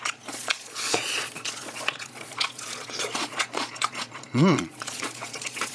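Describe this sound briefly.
Close-miked crunching and chewing of sauced fried chicken, with many short sharp crunches and the crinkle of a thin plastic glove.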